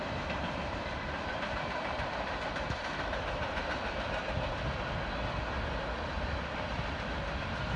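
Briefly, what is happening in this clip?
A CN freight train's cars (tank cars, hoppers and boxcars) rolling steadily past, a continuous rumble and clatter of steel wheels on the rails.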